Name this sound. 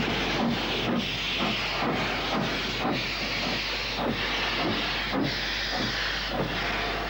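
steam locomotive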